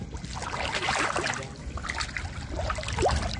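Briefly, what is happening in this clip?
Shallow seawater trickling and sloshing softly around someone wading, over a low steady rumble.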